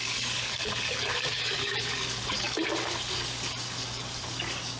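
Water poured from a plastic jug into a hot stockpot, splashing and sizzling on the browned bottom as it deglazes the pan, with one sharp knock about two and a half seconds in. The pouring thins out near the end as the jug is tipped back.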